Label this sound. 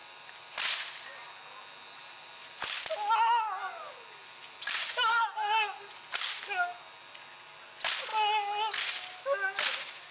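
whip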